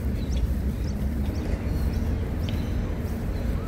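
Outdoor city park ambience: a steady low rumble with short, high bird chirps scattered throughout and a few brief whistled calls near the end.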